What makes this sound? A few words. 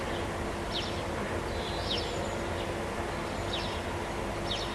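bird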